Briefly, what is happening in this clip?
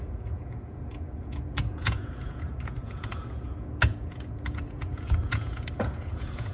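Screwdriver turning small mounting screws into a cassette deck's metal chassis: faint, irregular clicks and light scrapes.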